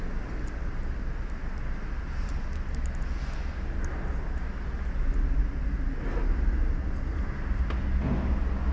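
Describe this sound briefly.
Handling noise as hands work the wires of a tweeter and its small inline capacitor on a desk.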